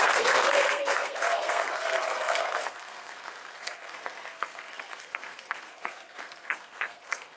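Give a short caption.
Theatre audience applauding.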